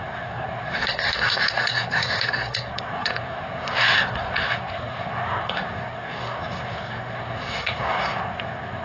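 Norita 66 extension tube being turned and fitted together by hand: a quick run of about ten sharp clicks from the mount ring, then rubbing of the tube parts and two more single clicks.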